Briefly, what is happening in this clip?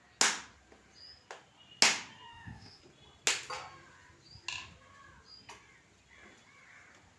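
The hard shell of a wood apple being knocked to crack it open.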